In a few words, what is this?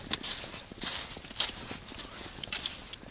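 footsteps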